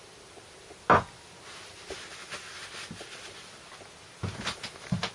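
A single sharp knock about a second in as a metal four-wheel-drive coupling is set down on a wooden workbench, followed near the end by a few lighter knocks and rustles of parts being handled.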